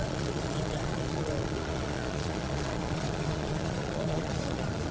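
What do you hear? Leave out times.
A steady low droning hum with an even, unchanging pitch, under the murmur of people talking.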